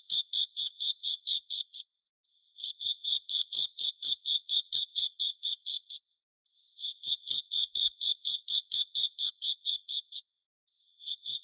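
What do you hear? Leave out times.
Grasshopper stridulating.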